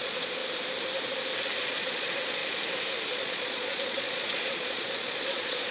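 Steady underwater hiss picked up by a GoPro in its waterproof housing resting on a lake bottom, with a faint steady hum underneath.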